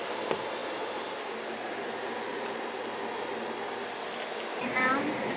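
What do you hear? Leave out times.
Steady hiss of food cooking on a stovetop, with a few brief sharp clatters.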